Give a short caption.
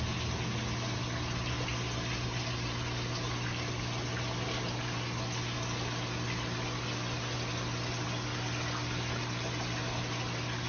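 Steady low machine hum with an even hiss over it.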